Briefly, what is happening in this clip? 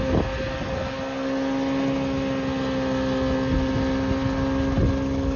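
Homemade coaxial helicopter running steadily: its Suzuki Hayabusa inline-four motorcycle engine and rotors make a loud, even hum at an unchanging pitch.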